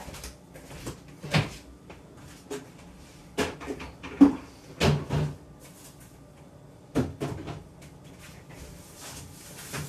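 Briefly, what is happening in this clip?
Kitchen handling noises: an irregular series of knocks and clunks as things are moved and set down.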